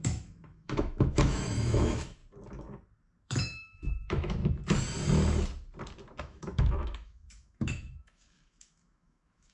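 Cordless drill-driver with a T30 Torx bit backing screws out of a plastic cover, running in several short bursts of a second or so with clunks between them as it moves from screw to screw.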